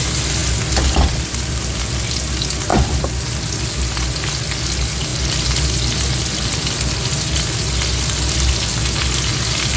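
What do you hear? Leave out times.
Thin-sliced pork belly rolls sizzling steadily in hot oil in a frying pan, with a few sharp clicks of chopsticks against the pan and plate as more rolls are laid in.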